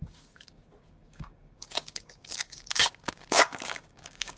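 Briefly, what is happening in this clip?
Foil wrapper of a Panini Certified football card pack torn open and crinkled.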